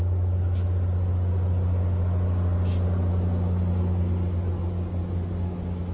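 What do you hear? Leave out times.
MBTA F40PH-3C diesel locomotive passing close by.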